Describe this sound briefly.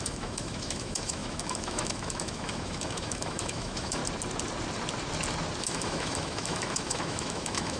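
Typing on a slim white Apple keyboard: quick, irregular key clicks, a few louder than the rest, over a steady bed of light rain.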